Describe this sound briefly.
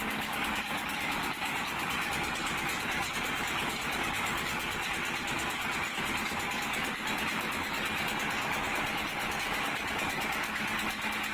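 Flour mill running steadily while grain feeds in from its hopper and is ground: a loud, even mechanical drone with a constant low hum.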